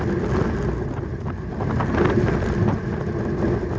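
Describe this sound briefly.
Track bicycle at racing speed: a steady whir of the chain and tyres on the track, mixed with wind noise, rising and falling slightly.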